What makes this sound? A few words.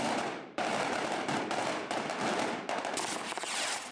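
firecrackers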